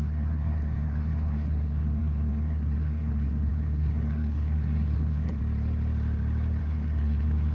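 Arctic Cat Bearcat XT 7000 snowmobile's fuel-injected 1049 cc three-cylinder four-stroke engine idling steadily.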